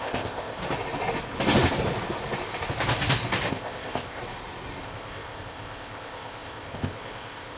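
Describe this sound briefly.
Double-decker express train running, heard by the coach door: a steady rumble of wheels on the rails with clickety-clack over the joints.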